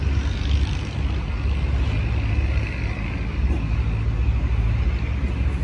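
An engine running steadily, a low hum with no change in pitch.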